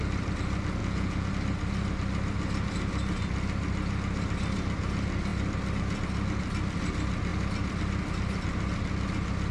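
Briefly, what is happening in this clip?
A mobile dimension sawmill's engine running steadily.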